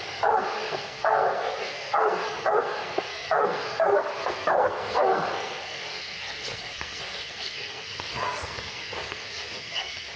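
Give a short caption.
Coonhounds barking treed at the foot of a tree.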